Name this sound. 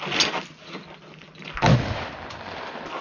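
shotgun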